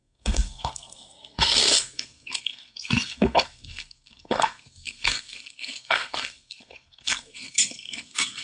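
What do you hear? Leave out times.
Close-miked chewing of malatang, with wet, crunchy clicks in dense runs broken by brief pauses.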